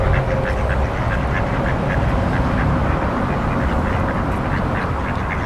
Duck Pond - Duck Pond, Ramsbottom
Ducks jumping into a pond on a warm afternoon.
England, United Kingdom, European Union, 12 June 2010